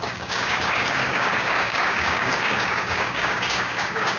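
An audience applauding with many hands. The clapping starts just after the beginning, holds steady and dies away near the end.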